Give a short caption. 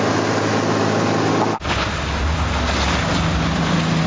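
Sunseeker Portofino 40 motor cruiser running at speed: a steady engine drone over wind and rushing water.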